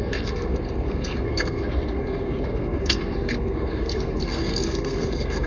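A person chewing and biting into fried chicken, with a few short faint clicks, over a steady low hum.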